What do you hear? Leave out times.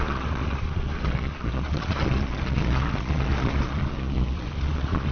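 Wind rushing over an action camera's microphone while a mountain bike rolls down a dirt singletrack, its tyres rumbling over the ground in a steady rush.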